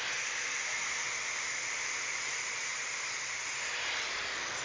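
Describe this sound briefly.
Festool angle grinder with a flap disc spinning up, running at full speed while sanding a wood board.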